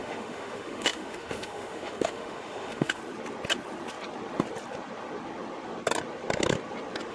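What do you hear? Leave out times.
Scattered sharp clicks and clinks of glass canning jars and their metal lids, over a steady rushing hum.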